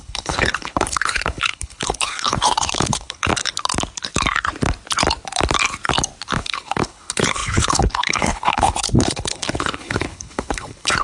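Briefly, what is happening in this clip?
Close-miked crunchy chewing: food being bitten and chewed with many sharp crunches in quick succession, as in an eating ASMR track.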